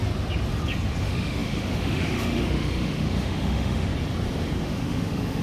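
Steady low rumble of outdoor background noise, with two faint short chirps about half a second in.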